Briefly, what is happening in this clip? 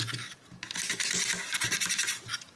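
Old toothbrush scrubbing the soldered side of a printed circuit board to clean off flux residue, in quick back-and-forth strokes.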